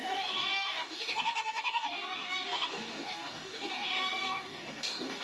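A barn full of goats bleating, one quavering call after another and often overlapping, as feed goes into their trough.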